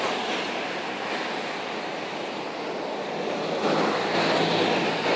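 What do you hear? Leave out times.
City street traffic.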